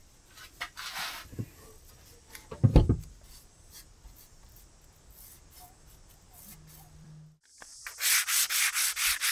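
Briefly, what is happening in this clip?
Hand-sanding the cured epoxy-and-fibreglass sheathing on a wooden oar blade with a sanding sponge.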